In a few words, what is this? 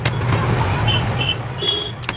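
vehicle engine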